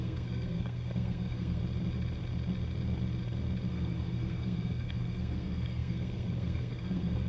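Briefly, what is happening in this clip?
Hitachi Deskstar 7K1000.C 500 GB 7200 rpm hard drive running, its spindle giving a steady hum. Its heads click a few times while the drive initialises.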